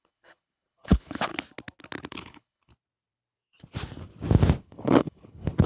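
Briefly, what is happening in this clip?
Phone microphone handled and rubbed by a small child's fingers: irregular crunching scrapes and knocks.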